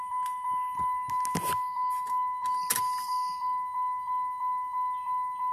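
A 2009 Dodge Charger's dashboard warning chime sounding over and over, a single high tone about three times a second, while the car sits with the ignition on and will not start. A few sharp clicks and knocks come in the first three seconds.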